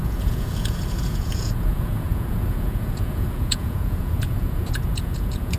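Steady low road and engine rumble inside a moving car's cabin, with a few faint clicks in the second half.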